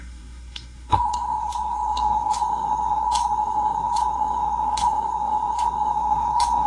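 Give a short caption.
Emergency Alert System tones from a TV speaker.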